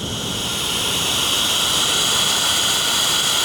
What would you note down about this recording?
Entres les gros rochers de la cote.L'eau s’engouffrant sous les rochers fait siffler une petite cavité dans une crevasse.Mer au lointain. The waves coming through rocks create a weird breathing noise.